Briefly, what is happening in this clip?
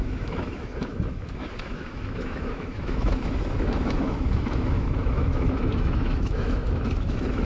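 Wind rushing over the camera's microphone while a mountain bike descends a dirt trail, with the tyres rolling and the bike rattling over bumps.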